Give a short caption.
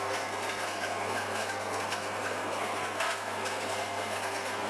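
Motor-driven MonsterMill roller mill, turned by a 180 RPM electric motor, switched on and crushing barley malt: a dense crackle of grain over a steady motor hum.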